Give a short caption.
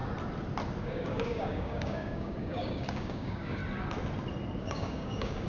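Badminton rallies: many sharp clicks of rackets hitting the shuttlecock, with thuds of players' feet on the wooden court floor, over a steady background of voices in a large hall.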